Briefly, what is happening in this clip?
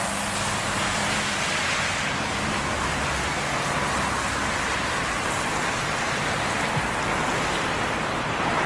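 Motorway traffic, trucks and cars passing with tyre noise and engine drone.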